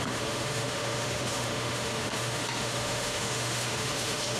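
Steak bites and zucchini noodles sizzling steadily in a skillet as the sauce reduces, with a few light clicks of a spatula against the pan.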